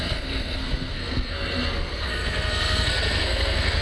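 Motorcycle engine running steadily while riding at low speed, with a continuous low rumble of wind and road noise on the onboard microphone.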